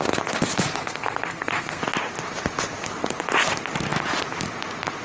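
Heavy rain pouring down, with big drops landing as irregular sharp taps on a hard surface close to the microphone over a steady hiss of rainfall.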